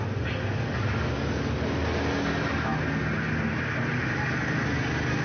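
Electric hair clippers running with a steady low buzz.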